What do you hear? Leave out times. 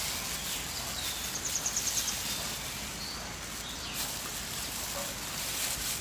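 Steady outdoor background noise with a few birds chirping now and then, and the light crinkle of a thin plastic bag as a hand scoops cooked red rice onto a plate.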